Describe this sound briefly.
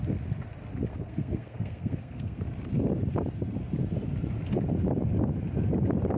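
Wind buffeting the microphone while filming from a moving car: an irregular low rumble of gusts mixed with the car's road noise.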